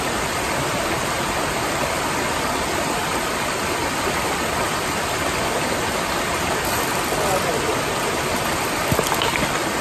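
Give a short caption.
Small rocky mountain stream rushing over rocks in a riffle: a steady, even rush of water.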